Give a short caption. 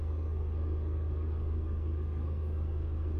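Steady low engine-and-road rumble inside the cabin of a kindergarten shuttle vehicle on its route, an even drone with no changes.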